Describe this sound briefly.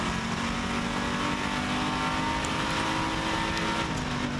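A WISSOTA Street Stock dirt-track race car's V8 engine, heard from inside the cockpit, running hard at racing speed.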